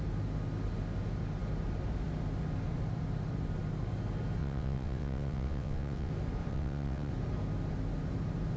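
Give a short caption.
Steady low drone of a fishing processor vessel's machinery, with a few faint steady tones above the low hum and no change in level.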